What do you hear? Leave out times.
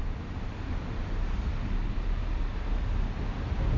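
Car driving on a wet city road.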